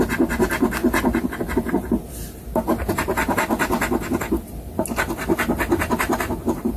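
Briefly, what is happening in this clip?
Scratch-off lottery ticket being scratched, rubbing the coating off in rapid, closely spaced strokes. The strokes come in several runs broken by brief pauses.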